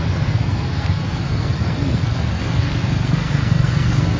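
Motorbikes and other road traffic passing, a steady low rumble.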